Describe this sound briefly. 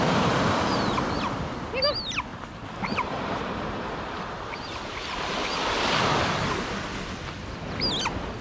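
Surf washing onto a pebble beach in slow swells, over which a pet otter gives many short, high-pitched, falling chirps.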